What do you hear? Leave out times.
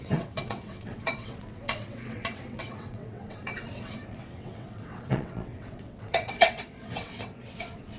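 Egg and crushed-chip omelette batter poured onto a hot pan and sizzling.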